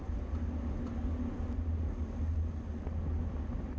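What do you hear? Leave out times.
Steady low rumble of wind on the microphone and road noise from a road bicycle riding at race speed, with a few brief clicks.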